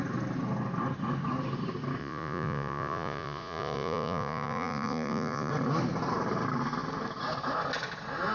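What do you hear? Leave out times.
Jet ski engine revving out on the water, its pitch rising and falling as the rider throws the craft around.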